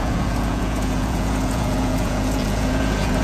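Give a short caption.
Compact tractor engine running steadily while the front-loader grapple scoops up piled debris.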